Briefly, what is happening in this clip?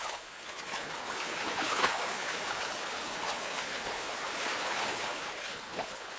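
Ocean surf: waves washing in and drawing back.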